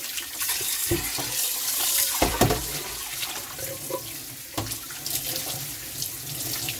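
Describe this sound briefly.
Kitchen tap running into a stainless steel sink as dishes are rinsed by hand, with occasional sharp knocks and clatters as a rectangular pan and a steel pot are handled.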